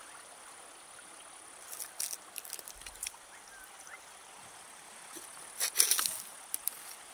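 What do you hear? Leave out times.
Seashore ambience: a steady wash of water on stones.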